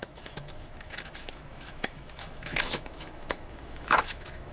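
Paper rustling as the pages of a glossy printed instruction manual are turned and handled: an irregular run of short rustles and crisp flicks, the loudest about four seconds in.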